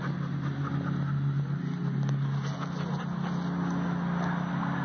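A steady, low motor hum holding one pitch.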